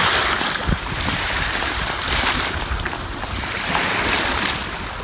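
Wind buffeting a phone's microphone in uneven low gusts, over the rush of small choppy waves at the shore, with a couple of stronger low thumps at the start.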